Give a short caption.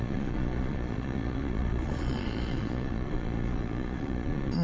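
Steady low hum and rumble of a car cabin.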